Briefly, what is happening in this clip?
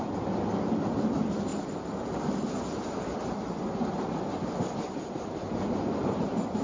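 A long freight train of covered car-carrier wagons passing close at speed behind a Class 66 diesel locomotive: a steady loud rumble and clatter of wagon wheels on the rails, swelling and easing slightly as the wagons go by.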